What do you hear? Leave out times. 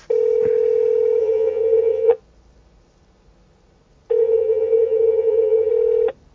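Ringback tone of an outgoing phone call.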